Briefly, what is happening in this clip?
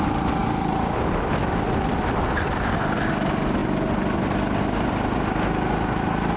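Go-kart engine running under load while lapping.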